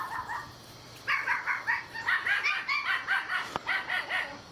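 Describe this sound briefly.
Seven-week-old toy schnauzer puppies yapping in play, in quick runs of high-pitched barks with short pauses between runs.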